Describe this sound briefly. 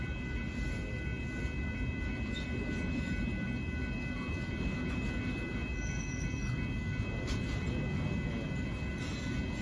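Union Pacific intermodal freight cars rolling past a grade crossing: a steady, loud rumble of steel wheels on the rails, with a steady high-pitched ringing held over it.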